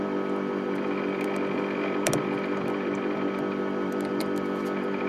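Steady hum with several fixed tones, with a few faint small clicks of a little tool working the screws on a rifle scope's elevation turret, the clearest about two seconds in.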